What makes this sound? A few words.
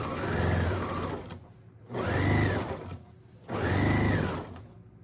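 sewing machine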